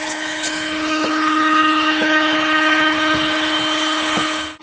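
Electric heat gun running with a steady hum and whine, melting the plastic of a kayak hull for a weld repair. A few faint clicks sound over it.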